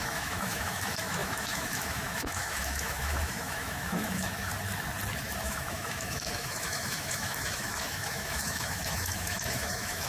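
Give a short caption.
Vegetable spring rolls frying in hot oil in a pan.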